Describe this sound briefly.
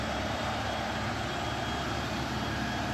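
Diesel engine of a Case wheel loader running hard at high revs while loading, with a high whine on top.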